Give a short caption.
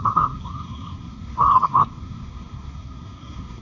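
Zebra dove (perkutut) cooing.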